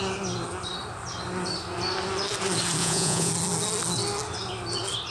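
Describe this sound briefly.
Honeybees buzzing around the entrance crack of a log hive: a faint, steady hum of wings.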